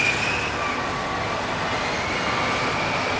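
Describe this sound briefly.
Heavy diesel earthmoving machinery working.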